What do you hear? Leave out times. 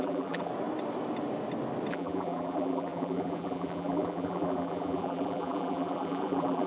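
Steady road and engine noise of a moving car, heard from inside the cabin.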